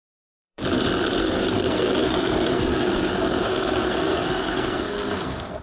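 Electric food chopper, a motor unit on a glass bowl, running steadily as it purees cooked soft vegetables into a soup base. It starts abruptly about a second in and winds down near the end.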